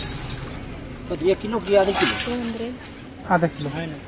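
Steel pans and a weight of a hand balance scale clinking as small fish are weighed and tipped into a bag, with people talking.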